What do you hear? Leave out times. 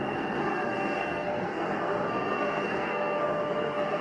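Jet airliner engines running at high power.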